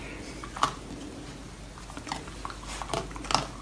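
A raccoon chewing and nibbling at something held in its paws, heard as scattered small clicks and crunches.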